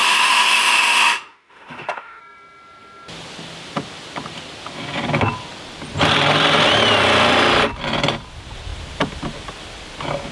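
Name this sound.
circular saw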